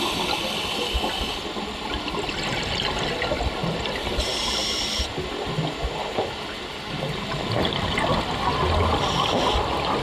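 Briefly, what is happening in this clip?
Underwater sound of a scuba diver breathing through a regulator.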